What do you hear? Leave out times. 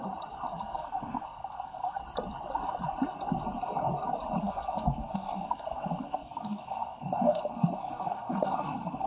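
Muffled sound of water moving around a camera held underwater at a coral reef.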